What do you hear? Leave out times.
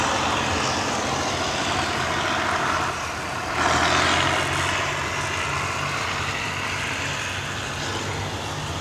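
Diesel-hauled passenger train rolling away along the track, a steady rumble of wheels on rails with a low hum, slowly fading as the coaches recede.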